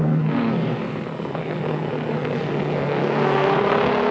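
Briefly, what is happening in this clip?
Revving engine sound whose pitch swoops up and down again and again.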